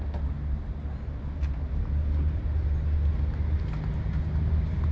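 A motor vehicle's engine running steadily, a low drone with light scattered clicks and rattles.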